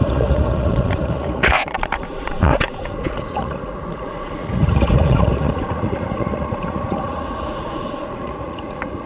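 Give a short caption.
Underwater sound of a scuba diver breathing through a regulator.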